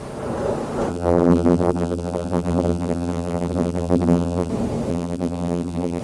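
A long roll of thunder: it builds over the first second, is loudest about one and a half seconds in, then rumbles on in uneven swells and eases off near the end.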